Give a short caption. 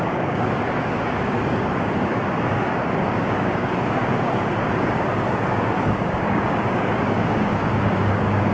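Steady noise of interstate highway traffic, with wind on the microphone.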